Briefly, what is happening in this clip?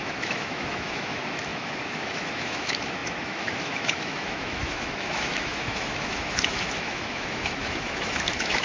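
Steady rushing of a wide river flowing, with a few light splashes now and then.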